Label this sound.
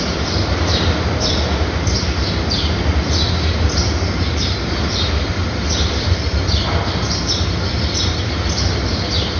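marker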